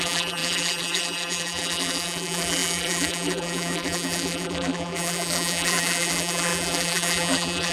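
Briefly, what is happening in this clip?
Double-stack intermodal container train rolling past.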